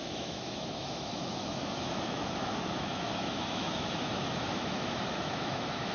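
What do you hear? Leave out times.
Ocean surf breaking and washing up a beach.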